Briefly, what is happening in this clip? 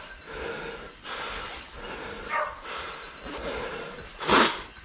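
Hunting dogs barking repeatedly at irregular intervals.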